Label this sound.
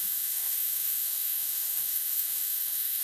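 water tap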